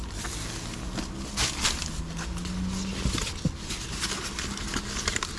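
Rustling and scattered knocks of a hand rummaging among bags in a car's rear footwell for a charging adapter, over a steady low rumble.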